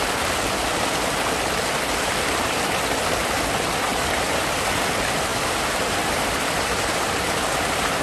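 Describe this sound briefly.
Small natural waterfall: water pouring and splashing in a steady, unbroken rush.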